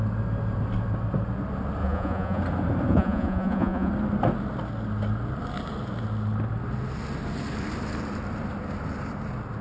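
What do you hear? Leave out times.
Land Rover Discovery II's engine running under load and revving in short repeated bursts as the 4x4 crawls up a steep, rutted dirt slope.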